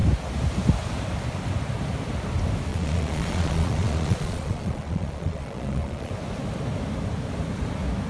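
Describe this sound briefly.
Rough sea breaking and washing over a rock breakwater, a continuous surf that swells into louder crashes several times. Wind buffets the microphone throughout.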